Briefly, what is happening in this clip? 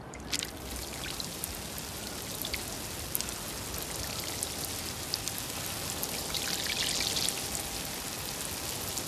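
Water sprinkling from a watering can's rose onto soil and tulip leaves: a faint, steady hiss of falling droplets with scattered small drips.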